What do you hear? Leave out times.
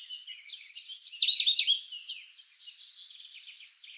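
Songbirds singing.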